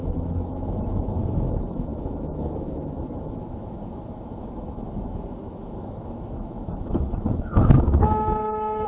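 Car interior noise, a low engine and road rumble while driving, then near the end a sudden loud burst of noise followed by a car horn sounding one steady honk of about a second.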